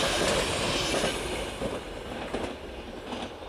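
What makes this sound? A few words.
train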